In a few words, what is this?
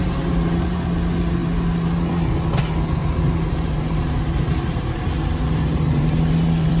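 car engine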